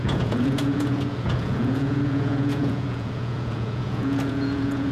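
Porsche 991.2 RSR race car's mid-mounted 4.0-litre flat-six, with open exhaust, idling loudly; its pitch swings up and holds a few times. Scattered sharp clicks and knocks sound over it.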